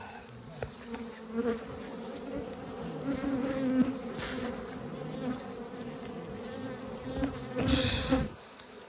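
A swarm of disturbed wild honeybees buzzing steadily around their raided nest. There are short bursts of louder noise over the hum, the biggest about seven and a half seconds in.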